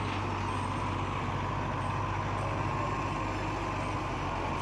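Farm tractor's diesel engine running steadily while the tractor is stuck, its rear tyre dug into loose dirt.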